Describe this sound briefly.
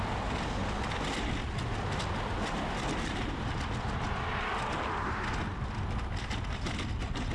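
Road traffic heard while cycling beside a road.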